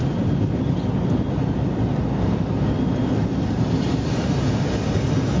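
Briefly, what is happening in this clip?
Steady low road and engine rumble of a vehicle cruising at motorway speed, heard from on board.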